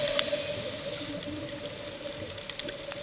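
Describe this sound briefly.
Scuba regulator breathing underwater.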